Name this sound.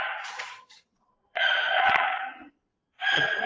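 crowing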